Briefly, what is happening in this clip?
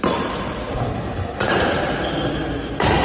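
Badminton rackets striking a shuttlecock in a doubles rally.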